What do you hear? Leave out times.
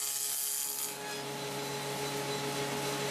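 Table saw fitted with a dado blade set starting up.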